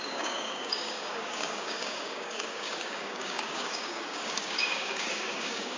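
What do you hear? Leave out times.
Table tennis rallies: the ball clicking off bats and table in quick succession, over a steady background din from other tables in play in the hall.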